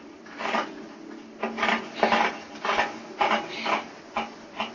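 Scissors cutting through denim and canvas interfacing in a series of uneven snips, slitting the zipper placket open along its centre line.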